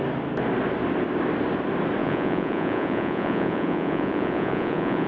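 A steady, even mechanical drone with a low hum underneath it, unchanging in loudness throughout, with a faint click about half a second in.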